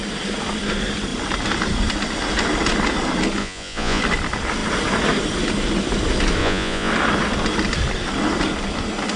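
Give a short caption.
Trek Remedy 8 mountain bike descending a wet dirt trail: a steady noise of tyres on the ground with constant small knocks and rattles from the bike over bumps.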